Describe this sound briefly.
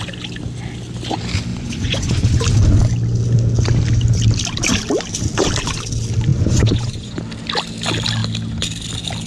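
A hooked walleye thrashing in shallow creek water at the bank as it is landed by hand, with irregular splashes and sloshing over a steady low hum.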